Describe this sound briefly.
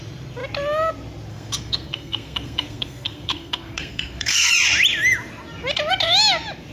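Indian ringneck parakeets calling: short squawks and chirps that rise and fall in pitch, coming in clusters.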